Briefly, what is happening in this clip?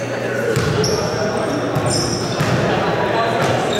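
Echoing gym sound of a basketball game: players' voices and shouts ringing in a large hall, with a basketball bouncing on the hardwood floor, over a steady low hum.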